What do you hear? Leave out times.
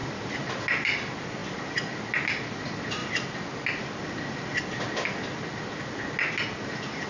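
A small carving blade honed by hand against a hand-held slip.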